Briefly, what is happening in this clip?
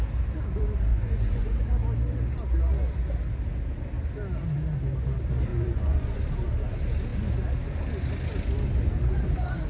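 A car driving on city streets: a steady low engine and tyre rumble that rises and falls slightly as it goes.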